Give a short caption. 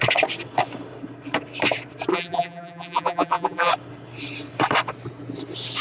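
Hands handling small cardboard boxes and a pack of trading cards: a run of short scrapes, rustles and light taps as boxes are slid, lifted and set down.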